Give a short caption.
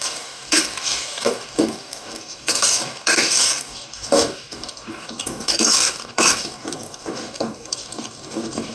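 A spoon stirring and turning chicken pieces in a stainless-steel pot, with irregular clanks and scrapes against the pot over a faint sizzle of the chicken frying in oil.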